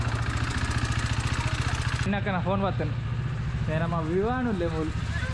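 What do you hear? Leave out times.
Motorcycle engine idling steadily at a constant low speed.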